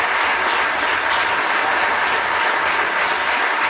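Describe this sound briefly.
Large audience applauding steadily: a dense wash of clapping that starts abruptly and holds throughout.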